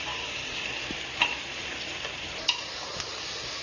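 Sliced onions sizzling steadily as they fry in oil in an aluminium pressure cooker, stirred with a wooden spatula that knocks sharply against the pot three times.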